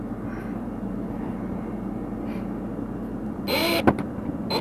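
Cordless drill with a long hex bit driving a screw, in two short bursts near the end, the motor pitch rising and falling with each pull of the trigger.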